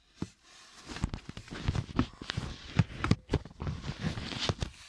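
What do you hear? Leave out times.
Handling noise from a phone held up close.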